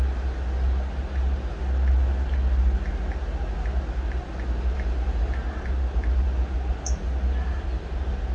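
Steady low background rumble, with a few faint light ticks through the middle and one short high click near the end.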